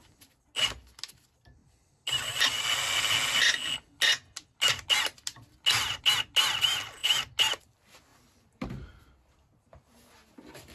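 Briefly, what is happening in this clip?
Cordless brushless drill (Milwaukee M12 Fuel) working into the cast-iron vaporiser to drill out a sheared stud, after some light clinking of tools.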